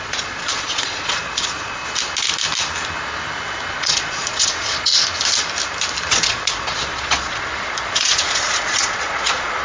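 Foil trading-card booster packs crinkling and crackling as they are handled and opened, in irregular clusters of sharp crackles.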